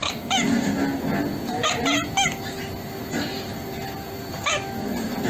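Domestic cat chattering in a few short bursts of quick chirps, one near the start, a cluster around one and a half seconds in and a single one near the end: the excited chatter a cat makes at a bird or insect it cannot get to.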